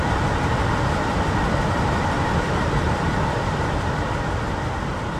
TV tower exhaust-air plant - the city, the country & me: exhaust-air plant
the city, the country & me: august 24, 2011
Berlin, Deutschland, 24 August 2011